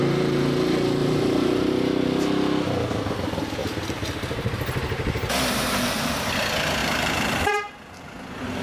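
A minibus engine running as the van moves off, with a steady horn-like tone held for about three seconds near the start. Near the end the sound cuts off abruptly, leaving a quieter steady street hum.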